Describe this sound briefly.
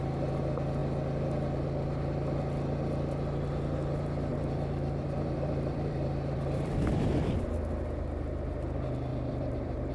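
Honda Transalp XL750's parallel-twin engine running under way at road speed, close up, its note easing off and picking up again a few times.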